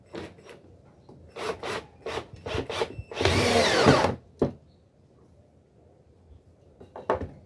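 Cordless drill boring into a wooden piece: several short bursts, then a loud continuous run of under a second about three and a half seconds in, the motor pitch shifting as the bit bites. A few light knocks near the end.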